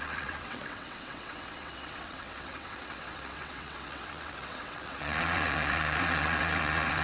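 Fire engines' diesel engines idling in a steady drone. About two-thirds of the way through, the drone suddenly becomes louder, with a stronger, steady hum.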